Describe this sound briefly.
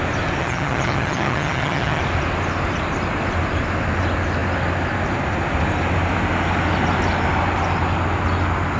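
Hayanami-class patrol craft running past on the water: a steady low engine drone over the rushing wash of its bow wave and wake.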